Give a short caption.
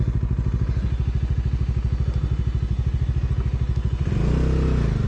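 Motorcycle engine running under way, its pitch rising and falling a few times as the throttle is worked.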